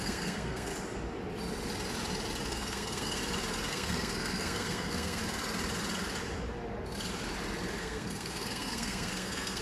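Steady, continuous rumble and rattle of an MRT train running on the elevated concrete viaduct track.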